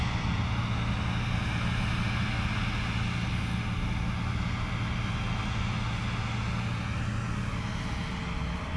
stodby, lolland, combined harvester
a combined harvester in a barley field - then stopping and run down of the machine - some wind
international landscapes - topographic field recordings and social ambiences
Dannemare, Denmark, 24 August 2010, 09:30